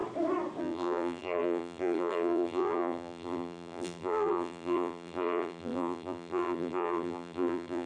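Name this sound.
puppy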